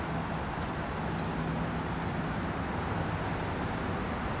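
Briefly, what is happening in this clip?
Steady vehicle noise.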